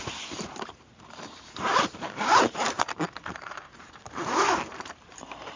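A zipper being pulled in several strokes, the two longest about one and a half seconds in and near four and a half seconds in.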